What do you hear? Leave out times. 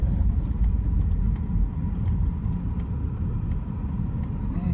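Cabin sound of a 1995 Lincoln Town Car on the move, heard from the driver's seat: a steady low rumble of engine and tyres on the road, with scattered light clicks.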